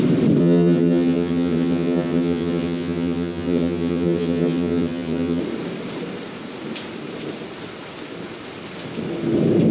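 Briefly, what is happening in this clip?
Thunderstorm: steady rain hissing, with rolling rumbles of thunder.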